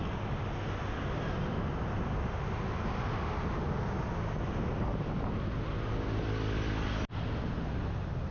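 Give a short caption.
Road traffic noise and wind rush on the microphone of a moving bicycle.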